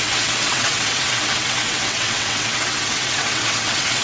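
Sliced mushrooms and shallots frying in hot olive oil in a cast iron skillet: a steady, even sizzle.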